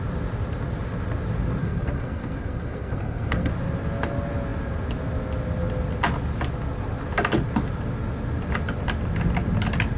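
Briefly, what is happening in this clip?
Computer keyboard keys and mouse buttons clicking now and then, scattered single clicks over a low steady hum.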